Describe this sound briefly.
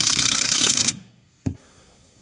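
Power drills running in several separate bursts.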